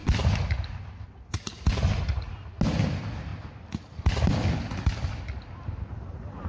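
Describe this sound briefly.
Aerial firework shells bursting.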